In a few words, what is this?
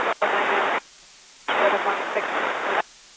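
aviation radio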